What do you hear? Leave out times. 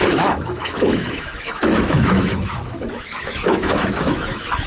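Sea water lapping and splashing against the hull of a small drifting boat, coming in irregular slaps.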